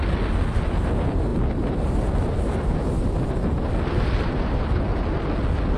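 Storm wind buffeting the microphone at sea, a loud steady rush mixed with the sound of waves, swelling briefly about two-thirds of the way through.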